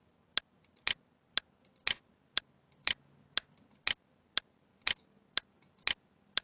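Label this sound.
computer mouse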